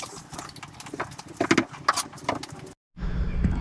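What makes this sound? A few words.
clicks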